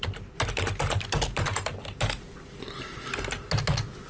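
Computer keyboard typing: a quick run of keystrokes for about two seconds, then a few scattered clicks, with two louder clicks near the end.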